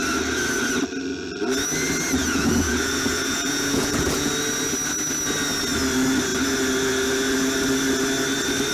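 Lawn tractor engine running loud and steady under load, with a high whine over it; the sound drops briefly about a second in, then holds steady.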